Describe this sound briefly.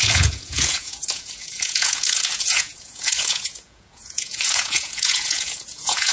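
Foam-bead slime (floam) being kneaded, folded and stretched by hand: a dense, uneven crackle of many small clicks as the beads and sticky slime squeeze and pull apart, swelling and easing with each squeeze.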